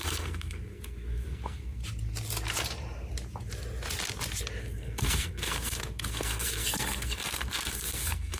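Plastic diaper packs crinkling and rustling as they are handled and set on a metal store shelf, in many irregular short crackles and light knocks, over a low steady hum.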